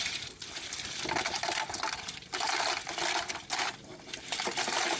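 Boiled crawfish clattering as they are poured from a perforated aluminum steamer basket into a plastic cooler, a dense rattle of shells coming in several surges.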